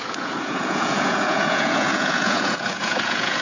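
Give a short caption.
An off-road 4x4's engine running as it is driven slowly over rough ground.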